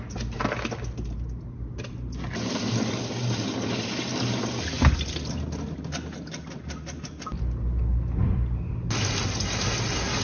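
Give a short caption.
Tap water running into a stainless-steel sink and colander as bean sprouts are rinsed, in several short cuts.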